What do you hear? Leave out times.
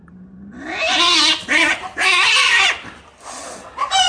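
Two domestic cats in a fight, yowling and screeching at each other in long, wavering cries.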